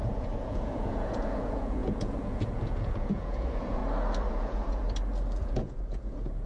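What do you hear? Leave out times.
Steady low vehicle rumble heard inside a car's cabin, with a few light clicks scattered through it.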